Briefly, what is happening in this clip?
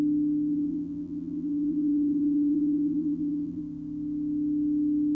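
Frosted quartz crystal singing bowls being rimmed with a mallet, giving sustained pure tones. A higher tone sounds first.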